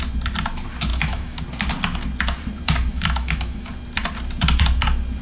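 Typing on a computer keyboard: a run of quick, irregular key clicks, several a second.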